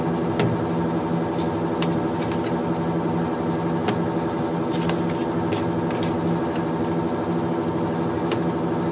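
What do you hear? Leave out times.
A steady hum with faint, scattered clicks and rustles as cardboard cutouts and a plastic glue bottle are handled while pieces are glued down.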